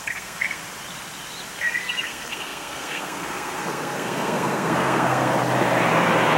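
Outdoor background with a few faint, short bird chirps, then a rushing noise that swells steadily louder over the last few seconds.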